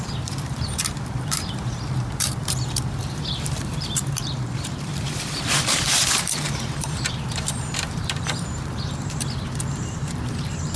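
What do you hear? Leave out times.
A chicken pecking at dirt and at a foil pan: a scattering of sharp, irregular clicks.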